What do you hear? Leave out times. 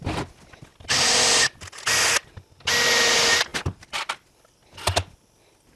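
A power drill running in three short bursts into a wooden drawer joint, the work for its countersunk screws, with light knocks and clicks of handling before and after.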